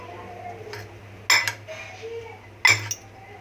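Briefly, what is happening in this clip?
Two metal spoons clinking against a glass mixing bowl while tossing poha (flattened rice). There are about eight sharp, irregularly spaced clinks.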